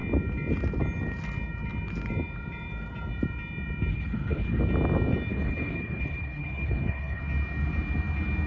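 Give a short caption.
Union Pacific diesel locomotive idling.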